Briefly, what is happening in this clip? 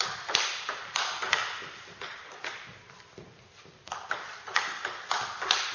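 Table tennis rally: the ball clicking sharply off the rackets, one faced with Nittaku Monophonic inverted rubber, and bouncing on the table in a quick back-and-forth rhythm.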